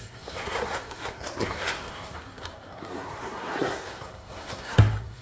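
Zipper of a soft marker carrying case being pulled open in several scraping pulls, with a single thump near the end.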